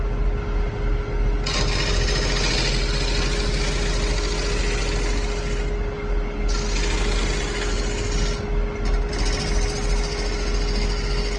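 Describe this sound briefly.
Wood lathe running with a steady motor whine while a gouge cuts the spinning oak burl, a continuous hissing, scraping cut that drops out briefly several times as the tool is eased off.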